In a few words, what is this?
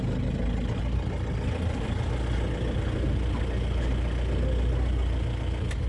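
vehicle engine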